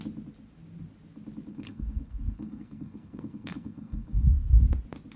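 Hard plastic action figure and its bat accessory being handled as the bat is pushed into the figure's hands. Scattered small plastic clicks and creaks, with two dull bumps, one about two seconds in and a louder one about four and a half seconds in.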